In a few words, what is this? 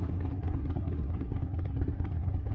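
motorcycle engine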